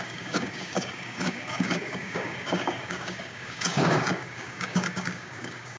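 Foam bead play clay being squeezed and pressed by hand, an irregular crackling with a louder crunch about four seconds in. It cuts off suddenly near the end.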